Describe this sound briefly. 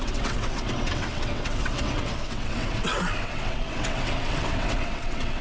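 John Deere tractor's diesel engine running under way, heard from inside the cab.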